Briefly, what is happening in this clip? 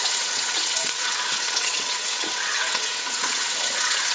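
Freshly added sliced onion sizzling in hot vegetable oil in a pot: a steady frying hiss with scattered crackles.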